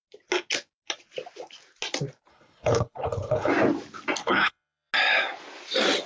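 Handling noise close to a phone's microphone: a run of small clicks and taps from a plastic water bottle, then louder rustles and bumps from about two and a half seconds in as the phone is moved.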